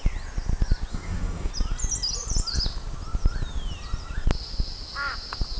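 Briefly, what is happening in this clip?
Outdoor ambience of small birds chirping in quick falling runs over low, gusty rumbling on the microphone.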